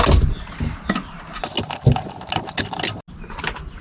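Plastic wiring-harness connectors clicking and a metal-cased control module rattling as the connectors are unplugged from a car's VSC/ABS computer. A louder clatter opens, then a quick run of sharp clicks follows in the second half.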